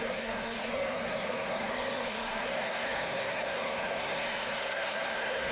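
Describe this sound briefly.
Handheld hair dryer running steadily, blowing warm air over a wet Labrador retriever's coat.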